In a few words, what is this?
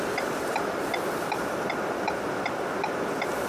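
turn signal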